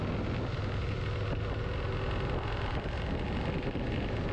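Suzuki SV650 V-twin engine running steadily under way, mixed with wind rush, picked up by a helmet intercom microphone at town speed, about 40–50 km/h.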